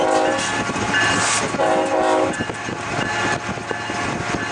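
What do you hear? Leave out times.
Union Pacific freight train passing behind several diesel locomotives, with a steady rumble and wheels clicking over the rail.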